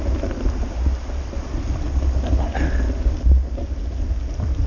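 Wind rumbling across the microphone of a bicycle-mounted action camera as the bike rolls along a paved road: a steady low buffeting with a hiss of the ride above it.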